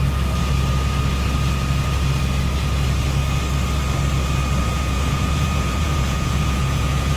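Muddy water gushing steadily from a tube-well discharge pipe into a flooded pit, driven out by compressed air, over the steady low hum of a heavy engine running. A thin steady whine sits above the rush.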